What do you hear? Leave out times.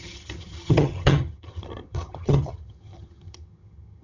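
Clear plastic shrink-wrap crinkling as it is peeled off an iPad Pro's cardboard box.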